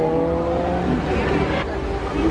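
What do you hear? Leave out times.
A steady low rumble.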